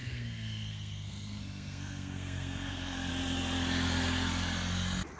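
KTM RC 390 motorcycle's single-cylinder engine running at fairly steady revs, growing gradually louder. It cuts off suddenly about five seconds in.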